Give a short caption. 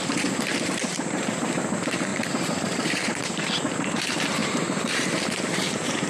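Forest ambience: a steady low rumble and a steady high insect drone.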